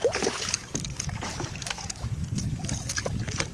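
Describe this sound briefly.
Irregular short splashes and slaps of water as a hooked redfish thrashes at the surface beside a kayak while a landing net is pushed into the water to scoop it.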